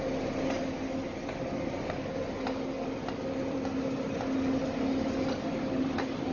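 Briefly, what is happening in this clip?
Steady low hum with a higher whine under street noise, broken by a few sharp knocks: tools striking a shop's glass front.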